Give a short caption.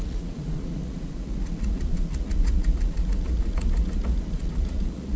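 Small paintbrush dabbing paint onto a tiny canvas.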